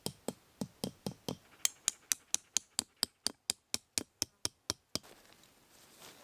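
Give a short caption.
Tent stakes being hammered into the ground.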